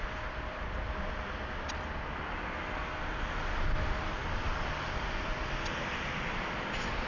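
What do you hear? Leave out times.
Airbus A380-861's four Engine Alliance GP7200 turbofans on final approach.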